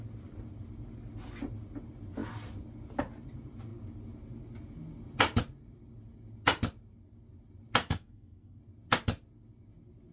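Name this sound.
staple gun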